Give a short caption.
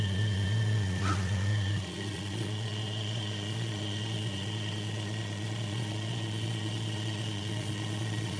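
X2 CNC mini mill with a quarter-inch end mill surfacing a graphite-impregnated nylon block: the spindle motor hums and the drives whine steadily, and the tone shifts a few times as the cutter changes passes.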